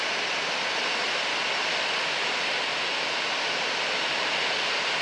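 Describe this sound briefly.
Jet engines of an Airbus A320-family airliner running at low taxi power: a steady hiss and whine with faint high tones held throughout.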